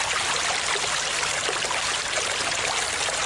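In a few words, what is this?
stream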